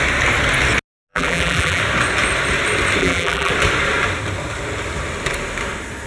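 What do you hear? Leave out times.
Model trains running on the layout's track: a steady whirring rattle of small motors and wheels on the rails, with fine clicks.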